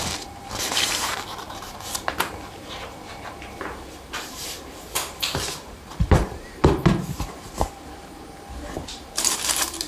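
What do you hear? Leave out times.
Paper game pieces being handled: the board-game rules sheet and the printed game board are unfolded and moved, giving irregular rustling and crinkling.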